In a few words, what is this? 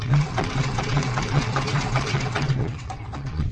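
sewing machine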